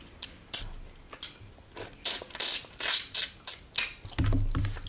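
Close-miked chewing of fish head, with irregular wet mouth smacks and crunches, a few each second. A low rumble comes in about four and a half seconds in.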